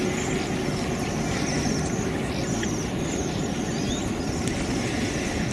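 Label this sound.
ambience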